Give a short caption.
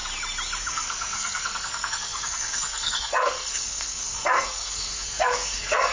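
Tropical rainforest ambience of insects and birds, with a steady pulsing high insect tone, scattered chirps and two short trills.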